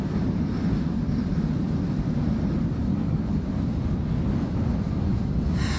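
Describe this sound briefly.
Electric commuter train running through the station with a steady low rumble.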